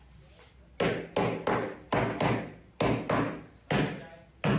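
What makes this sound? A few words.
hammer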